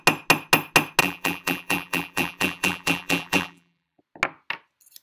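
Riveting hammer tapping a steel dapping punch in quick, even blows, about four a second, each with a bright metallic ring, flaring the end of a tube rivet. The hammering stops about three and a half seconds in, followed by a couple of light clicks.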